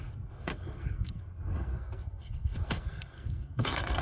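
Scattered small clicks and taps of the plastic scuttle panel trim and its clips being handled and worked loose on a VW Tiguan, with a louder clatter of clicks near the end.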